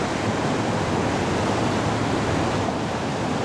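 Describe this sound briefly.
Ocean surf breaking and washing over a rocky beach: a steady, unbroken rush of waves.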